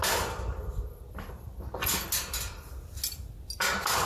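Several sharp metallic knocks in quick groups, the loudest about four seconds in, each leaving a short ring.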